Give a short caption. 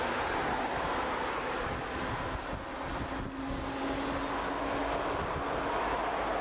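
Two coupled Class 321 electric multiple units pulling away from a station stop.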